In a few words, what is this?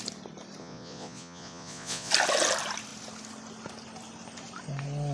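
water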